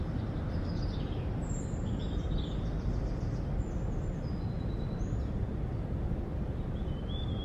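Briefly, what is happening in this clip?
Small birds chirping and trilling in short scattered phrases over a steady low background rumble of outdoor ambience.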